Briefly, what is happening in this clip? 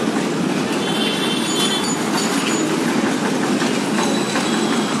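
Street traffic noise, a steady rumble, broken by three short high-pitched tones.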